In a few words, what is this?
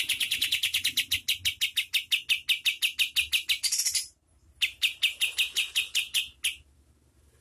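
bulbul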